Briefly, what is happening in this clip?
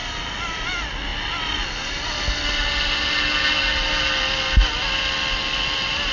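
Eachine UH-60 Black Hawk scale RC helicopter in flight.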